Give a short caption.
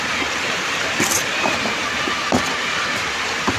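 Apples handled in the moulded pulp tray of a cardboard fruit box: several short knocks and thumps as they are lifted and set back down.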